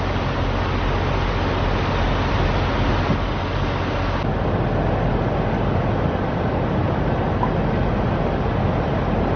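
Steady rumble and hiss of a semi-truck's engine and running noise heard from inside the cab. The hiss thins slightly about halfway through.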